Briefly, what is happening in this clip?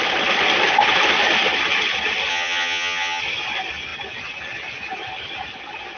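Food processor running briefly, blending a thick mix of onion, dried apricots and soaked sunflower seeds.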